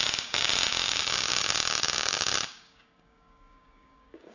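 Arc welder tack-welding a steel engine mount to the mower frame: a loud crackling hiss, broken briefly about half a second in, that stops after about two and a half seconds.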